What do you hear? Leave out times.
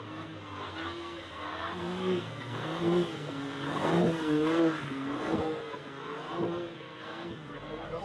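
BMW M4 Competition's twin-turbo 3.0-litre inline-six revving up and down over and over as the car is held in a drift on a wet skid pan.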